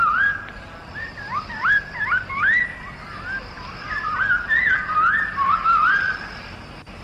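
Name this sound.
whistling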